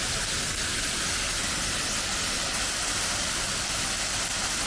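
Water from a large public fountain splashing and cascading into its pool: a steady, even rush.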